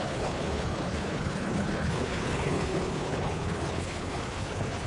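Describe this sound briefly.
Busy city street traffic: a steady wash of cars and motorbikes going past.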